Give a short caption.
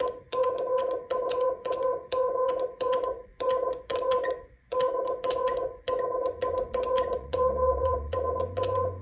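Morse code sent with a small wooden paddle key: a single steady mid-pitched sidetone beeping on and off in dots and dashes, with the paddle levers clicking at each stroke.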